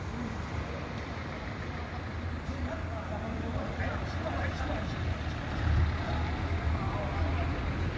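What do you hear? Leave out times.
City street traffic: passing cars make a steady low rumble.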